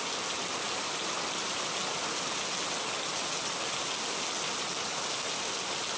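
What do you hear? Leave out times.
A steady, even hiss like falling rain, unchanging throughout, with no separate strokes or knocks.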